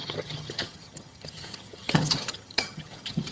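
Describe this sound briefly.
Close-up eating noises: wet smacking, sucking and tearing as meat is pulled off a cooked goat head by hand and bitten off, in irregular bursts with sharp clicks.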